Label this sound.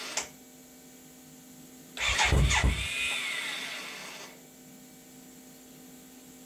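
starter motor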